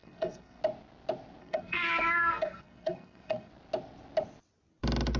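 Steady ticking, like a clock, about twice a second, with a ginger cat meowing once about two seconds in. Near the end the ticking stops and a louder steady noise with a low hum cuts in.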